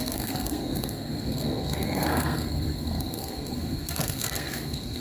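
Near quiet: a faint steady high-pitched whine holds throughout, with scattered small clicks and a brief rustle as hands grip and brush the bark of the fallen tree.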